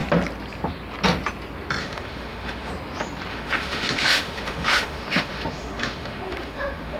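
Metal spoon stirring thick, just-boiled gelatin mixture in a rice cooker's metal inner pot: irregular clinks and scrapes of the spoon against the pot.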